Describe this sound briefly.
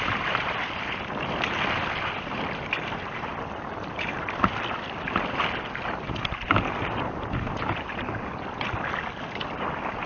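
Strong wind buffeting the camera microphone over choppy water slapping and splashing against a kayak's hull, a rough ride into a headwind against an outgoing tide. The noise is steady throughout.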